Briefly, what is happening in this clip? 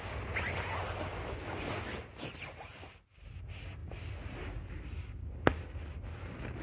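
Rustling and rubbing handling noise from a handheld camera as it is carried and moved.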